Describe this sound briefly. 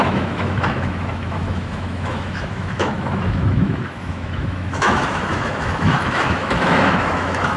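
A demolition excavator's diesel engine runs steadily under repeated clanking of metal and rubble as its grab handles the wreckage.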